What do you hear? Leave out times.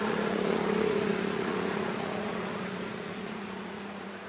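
A motor vehicle passing by.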